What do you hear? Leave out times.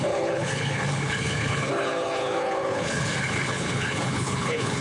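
Freight train led by Florida East Coast GE ES44C4 diesel locomotives approaching, its engines growing steadily louder.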